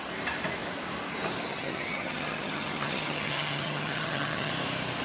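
Diesel train pulling away, its engine running steadily, with a low hum coming through more clearly from about two and a half seconds in.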